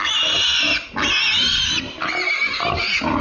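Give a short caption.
A piglet squealing over and over in distress, loud harsh screams broken by short gasps, while it is held up by its hind legs for castration.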